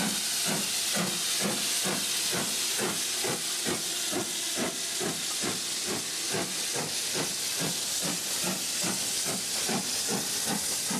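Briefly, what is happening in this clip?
BR Standard Class 7 'Britannia' two-cylinder 4-6-2 steam locomotive working a train past.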